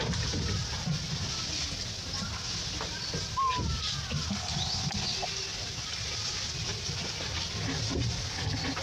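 Outdoor ambience of birds chirping steadily in the background, with light rustling and soft knocks and one sharp click a little past halfway.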